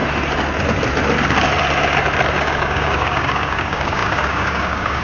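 Model train running on the layout: a faint, steady rolling of its metal wheels on the track.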